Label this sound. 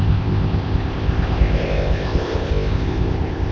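vehicle engine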